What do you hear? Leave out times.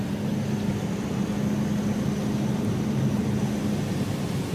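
Car cabin noise while driving slowly: a steady low rumble of road and engine.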